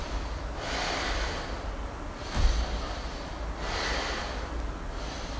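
A man's slow, faint breaths while holding a yoga pose: two long breaths about three seconds apart, with a brief soft sound between them.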